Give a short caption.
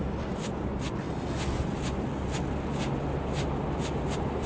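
Ground strobe firework burning.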